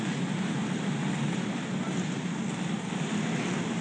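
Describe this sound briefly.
Several small go-kart engines buzzing together in a steady drone as the karts lap a dirt track, rising and falling slightly as they pass, heard inside a large indoor arena.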